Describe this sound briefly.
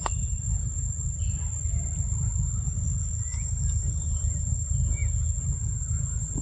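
Outdoor forest ambience dominated by a steady low rumble, with a thin, steady high-pitched tone running throughout.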